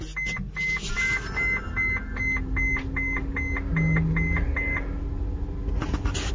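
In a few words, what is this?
dashboard chime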